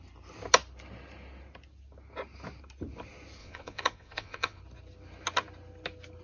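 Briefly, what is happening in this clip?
Scattered small clicks and taps of metal hardware being handled: a screw being set onto an impact driver's bit and a metal door strike plate held against the jamb.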